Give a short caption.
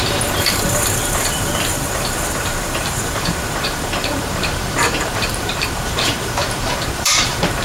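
Fasco Vanity Fair ceiling fan motor running with a steady hum and faint regular ticking.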